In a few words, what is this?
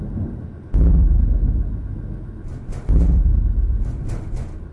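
boom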